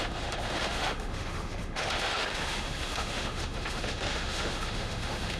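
Close-up chewing of a mouthful of Impossible Whopper with cheese: soft, wet crunching of bun, lettuce and patty with small mouth clicks. There is a louder stretch about two seconds in, over a low steady hum.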